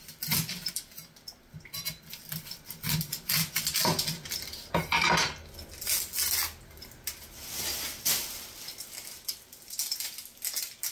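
Kitchen knife working an onion on a cutting board: irregular knocks of the blade on the board and scrapes, a few louder ones around the middle.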